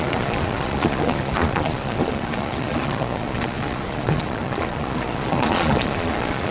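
Small waves lapping at the hull of a small cabin motorboat and the concrete slipway, a steady watery wash with a few sharp knocks and clicks, the loudest about a second in.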